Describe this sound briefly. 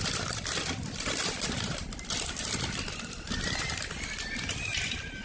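Crinkling and rustling of a foil-lined plastic snack packet being torn open, tipped and shaken, with puffed snacks spilling onto a steel plate. The crackling is irregular, with sharp crackles scattered through it.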